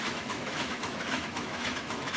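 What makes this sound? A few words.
carton machine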